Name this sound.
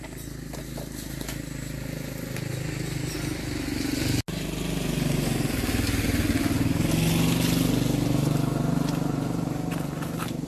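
motorcycle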